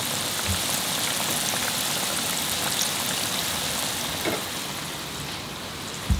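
Floured chicken breast pieces deep-frying in hot oil: a dense, steady crackling sizzle that eases slightly in the second half, with a few low bumps near the end.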